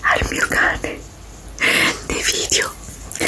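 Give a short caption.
A woman whispering in Italian close to the microphone, broken by short clicks.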